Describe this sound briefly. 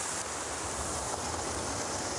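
Steady rush of surf washing over a shallow shore, with wind, slowly growing louder.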